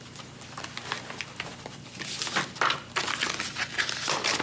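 Sheets of paper rustling and crinkling as they are handled and a large poster sheet is lifted out, in irregular crackles that grow busier about two seconds in.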